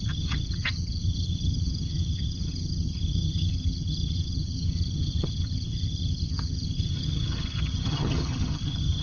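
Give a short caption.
Crickets chirping steadily: short high chirps, often in pairs, repeating through the whole stretch over a continuous higher insect trill. Beneath them runs a low rumble, with a few sharp clicks of handling.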